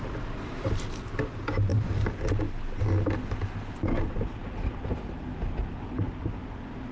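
A gloved hand wipes old grease off a Kobra 3 3D printer's Z-axis with a shop towel. There is irregular rubbing and handling noise, with a knock about three and a half seconds in as the loudest moment, all over a steady low hum.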